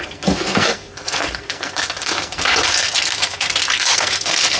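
Plastic packaging crinkling and rustling as it is handled, in irregular bursts of rustle with a short lull about a second in.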